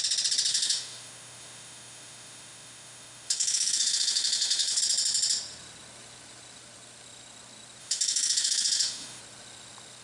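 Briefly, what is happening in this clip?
Bull-headed shrike giving its harsh threat and alarm call: four bursts of rapid, high-pitched chattering notes.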